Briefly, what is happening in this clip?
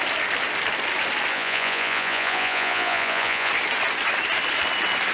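Studio audience applauding steadily.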